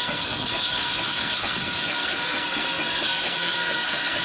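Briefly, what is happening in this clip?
Steam road engine running, with a steady hiss of steam and a steady high tone over it.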